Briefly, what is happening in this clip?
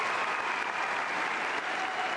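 A large audience applauding.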